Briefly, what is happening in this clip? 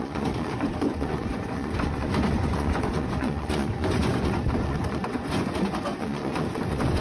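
Motorized mango pulping machine running and crushing mango pieces fed into its hopper: a steady, dense clatter full of small cracks.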